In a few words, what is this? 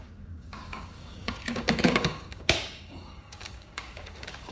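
clatter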